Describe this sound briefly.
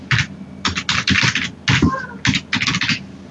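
Typing on a computer keyboard: quick runs of keystrokes with short pauses between them, as an email address is entered.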